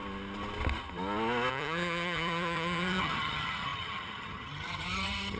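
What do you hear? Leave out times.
KTM 125 two-stroke motocross bike engine ridden hard, the revs climbing and falling again and again as the rider accelerates, shifts and backs off through the turns. A few short knocks from the bike hitting bumps.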